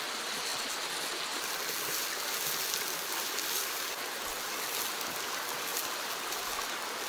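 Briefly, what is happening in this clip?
Steady sound of flowing stream water.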